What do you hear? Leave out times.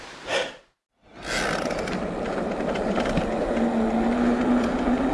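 Electric mountain bike being ridden.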